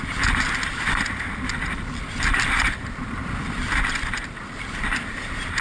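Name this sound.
water lapping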